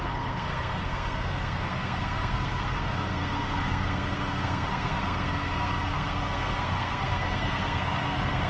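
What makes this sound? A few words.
truck engine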